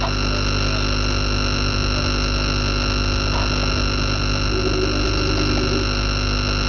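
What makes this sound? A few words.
electrical hum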